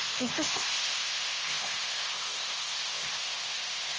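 Pieces of rabbit frying in hot oil in a wide paella pan: a steady, loud sizzle.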